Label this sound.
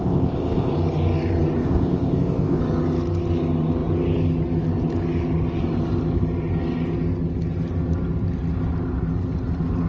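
boat engine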